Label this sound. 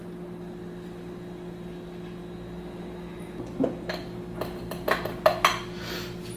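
dishes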